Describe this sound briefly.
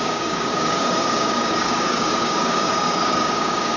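Steady machine hum and hiss with a steady whine.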